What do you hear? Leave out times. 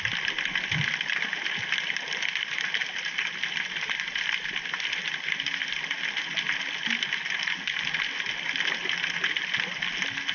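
Underwater ambience picked up by a submerged GoPro: a steady hiss thick with fine crackling clicks.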